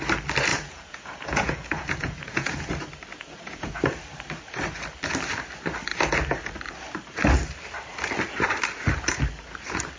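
Cardboard toy box being handled and pulled open: irregular rustling, scraping and tapping of cardboard, with one sharper knock about three-quarters of the way through.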